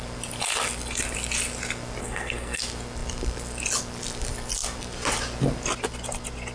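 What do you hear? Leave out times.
A person chewing a mouthful of soft pretzel-wrapped hot dog, quietly, with scattered small crunching and wet mouth clicks.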